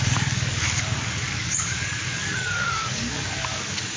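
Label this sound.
ambience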